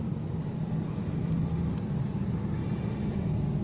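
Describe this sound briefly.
Steady motor-vehicle engine and traffic noise.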